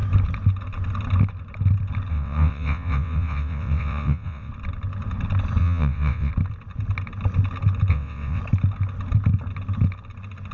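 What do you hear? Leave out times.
Mountain bike riding over a rough, rocky dirt trail, heard from a handlebar-mounted camera: constant jolting, rattling and knocking of the bike and camera mount, with wind rumbling on the microphone.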